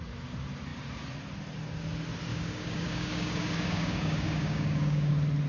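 Classic Mustang V8 engines at low speed as the cars roll past. The engine note is steady and low and grows louder as a red Shelby Mustang passes close, loudest about five seconds in.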